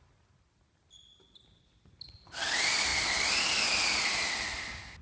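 A loud whirring hiss with a whine that rises, wavers and then holds, lasting about two and a half seconds before cutting off suddenly. A few short, faint beeps come before it.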